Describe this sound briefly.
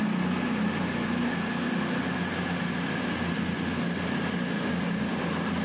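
CrossCountry Voyager diesel-electric multiple unit pulling out of the station. Its underfloor diesel engines give a steady, loud drone as the carriages run past.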